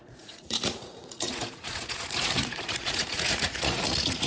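Die-cast toy cars being handled: a sharp click about half a second in, then a dense run of light clicks, rattles and rustling as the toy is set down and the next one is picked up.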